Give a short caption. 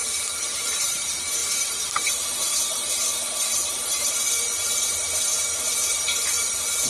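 Electric pottery wheel spinning while a loop trimming tool shaves thin ribbons of leather-hard clay off a pot: a faint, steady scraping hiss over a low motor hum, with a couple of small clicks.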